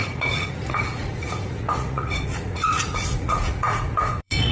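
Wooden spatula scraping and knocking against the inside of a small non-stick pan as the chilli-oil mixture is scraped out, a run of irregular light clicks and taps.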